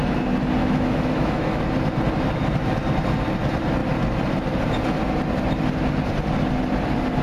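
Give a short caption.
Scania L113's rear-mounted 11-litre six-cylinder diesel and drivetrain, heard from inside the moving single-deck bus: the engine runs under load with its pitch slowly rising and falling over road and body rumble. The bus's gearbox has a slipping-gears fault.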